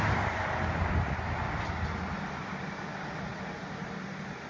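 A passenger train running past on the line and pulling away, its rumble loudest at first and fading steadily as it recedes, with the low hum dropping away about halfway through.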